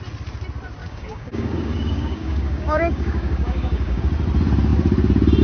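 A motorcycle engine running close by. It comes in sharply about a second in and grows steadily louder.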